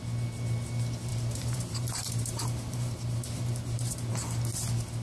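A Pomeranian/Pekingese puppy's claws scrabbling and pattering on a bare concrete floor as it scampers, in several quick scratchy bursts from about one and a half seconds in, over a steady low hum.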